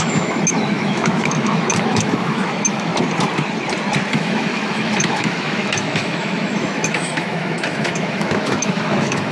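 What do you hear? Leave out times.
Miniature railway train running, heard from on board: a steady rumble of the moving carriage with frequent, irregular clicks and rattles from the wheels and coupling gear.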